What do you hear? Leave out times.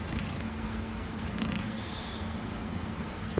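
Kitten purring faintly and steadily while kneading and burrowing into a knit blanket, with a few short light clicks.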